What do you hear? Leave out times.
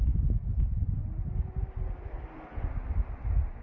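Splashing with laughter.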